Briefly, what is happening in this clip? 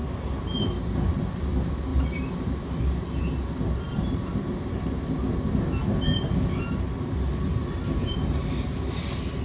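Tram in motion, heard from inside the passenger car: steady low rumble of the wheels on the rails.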